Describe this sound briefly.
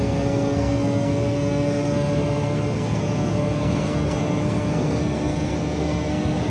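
Steady engine and road noise heard from inside a moving vehicle, with a low hum and a fainter tone above it that slowly rise in pitch.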